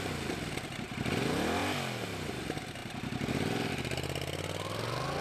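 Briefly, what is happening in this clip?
2021 Yamaha R7's 689 cc parallel-twin engine revved through its stock exhaust, the note rising and falling with each rev.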